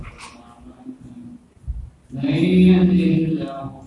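A man's voice chanting the Arabic opening formula of a sermon, faint at first, then about two seconds in a long held note lasting about a second and a half.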